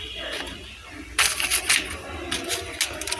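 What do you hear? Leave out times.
Stacked plastic PVC ID cards handled by hand: scattered light clicks and rustles as the cards tap and slide against each other.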